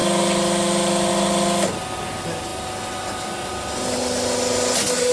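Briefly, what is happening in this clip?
Charcoal briquette extruder and cutting machine running with a steady electric hum.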